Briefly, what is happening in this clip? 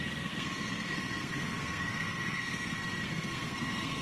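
Bell Boeing V-22 Osprey tiltrotor running on the ground with its proprotors turning: a steady high-pitched turbine whine over the rotor noise.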